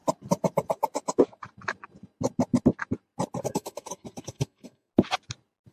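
Large tailor's shears cutting through uniform cloth: runs of quick, crisp snips, several a second, broken by short pauses where the cutting stops.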